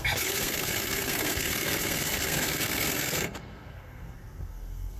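Impact wrench hammering for about three seconds as it breaks loose a main bearing cap bolt on a Cat C15 diesel engine, then stopping.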